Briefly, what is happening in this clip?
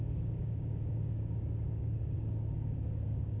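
Beechcraft Bonanza V35's six-cylinder piston engine and propeller droning steadily, heard from inside the cabin in flight.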